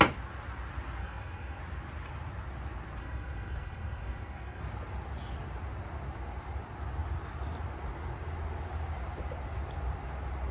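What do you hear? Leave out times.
Crickets chirping steadily.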